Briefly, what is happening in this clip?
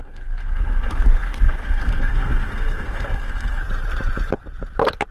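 Underwater ambience: a steady, muffled low rumble of moving water with a faint hiss and a few sharp clicks.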